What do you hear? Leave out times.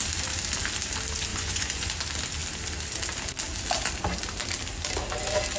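Egg sizzling in oil on a flat dosa tawa while a spatula scrapes and breaks it up, with scattered clicks and scrapes of the spatula against the pan.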